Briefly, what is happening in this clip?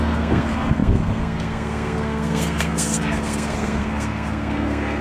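Small Briggs & Stratton single-cylinder four-stroke engine on a mini bike running steadily at idle.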